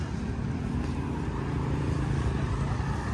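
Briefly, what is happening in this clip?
Street traffic: motor vehicle engines running steadily.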